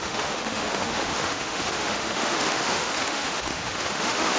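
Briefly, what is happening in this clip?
Heavy rain beating on the fabric of a small dome tent, heard from inside the tent as a loud, steady, dense patter.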